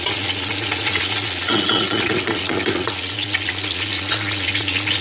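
Quartered red onions sizzling and crackling in hot ghee in a pot, over a steady low hum. About one and a half seconds in there is a brief stretch of clattering, lasting a little over a second.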